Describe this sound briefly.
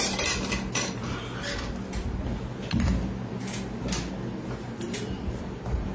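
Handling of a drink bottle and the phone.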